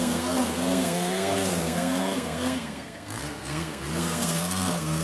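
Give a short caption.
Stihl FS 90 R string trimmer running under throttle while cutting grass and weeds, its engine note rising and falling as the throttle is worked and easing off briefly a few times.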